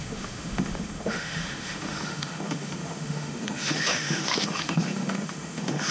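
Water lapping against the hull of a plastic fishing kayak, with scattered small clicks and knocks from the rod and spinning reel as a hooked fish is brought up.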